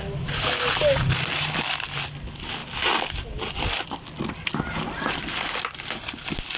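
Black plastic parcel wrapping crinkling and tearing as it is pulled open by hand, in irregular bursts of rustling.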